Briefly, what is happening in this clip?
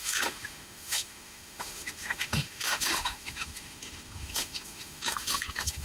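Scattered wet splats and drips as hands scoop soft, waterlogged mud and water drips back into the puddle.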